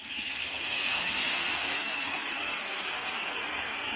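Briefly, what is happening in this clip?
Sea surf washing onto a rocky shore.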